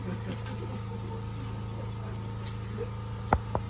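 A metal ladle clinks twice in quick succession against glass serving bowls about three and a half seconds in, over a steady low mechanical hum.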